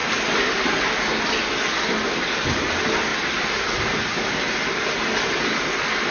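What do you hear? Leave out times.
Steady rushing hiss of a gas-fired soybean steamer running under the cloth-lined drums.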